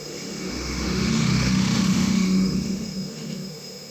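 A vehicle passing by: a faint low engine hum with a rushing sound that builds to a peak about two seconds in, then fades away.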